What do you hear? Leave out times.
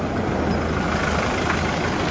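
Distant train approaching.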